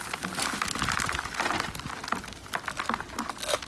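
Soil and dry roots rustling and crunching as Chinese artichoke tubers are dug out, with many irregular crackles and scrapes.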